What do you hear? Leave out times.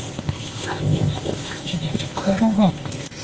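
Australian Cattle Dog swimming with a toy in its mouth.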